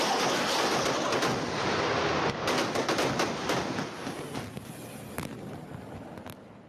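Armoured vehicles rumbling, then a rapid string of sharp cracks and bangs from a battlefield pyrotechnic display over the thinning rumble, the whole fading out near the end.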